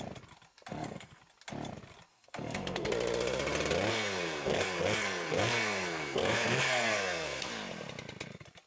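Chainsaw engine in three short sputters, then catching about two seconds in and running, revved sharply several times with the pitch falling back after each rev, before dying away near the end.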